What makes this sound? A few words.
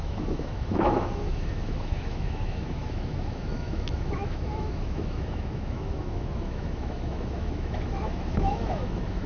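outdoor ambience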